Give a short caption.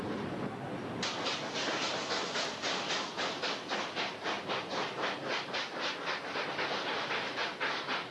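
Narrow-gauge steam locomotive working hard.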